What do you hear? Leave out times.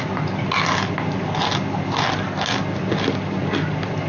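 A person biting into and chewing cooled chunks of cornstarch (cornflour).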